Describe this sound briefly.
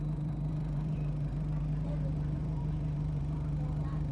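City bus engine idling with a steady low hum, heard from inside the passenger cabin.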